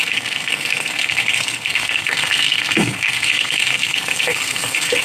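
White cumin seeds and a bay leaf sizzling in hot mustard oil as a tempering, a steady crackling sizzle. A single knock comes about two and a half seconds in.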